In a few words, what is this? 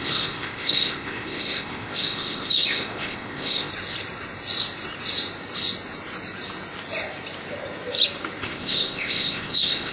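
chirps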